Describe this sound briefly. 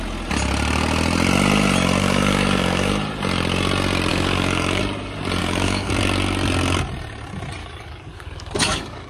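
John Deere 5039 tractor's three-cylinder diesel engine revving hard under load, its pitch rising and falling again and again.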